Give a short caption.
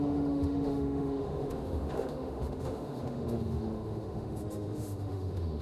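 Nissan Skyline R33 GT-R's twin-turbo RB26DETT straight-six heard from inside the cabin.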